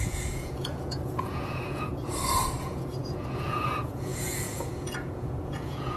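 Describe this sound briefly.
Hand-tightening of a bandsaw's blade-guide bolt with a small wrench.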